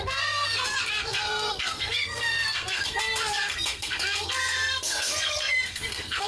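Chickens clucking, several at once in a dense run of short calls, over a steady low hum.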